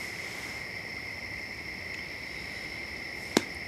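Steady night chorus of crickets, a continuous shrill trill, with one sharp click near the end.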